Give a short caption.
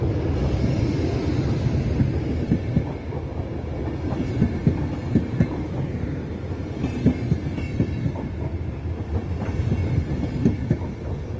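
A DB class 101 electric locomotive and its Intercity coaches rolling past at low speed. The wheels clack steadily over the rail joints, with a few brief squeals now and then.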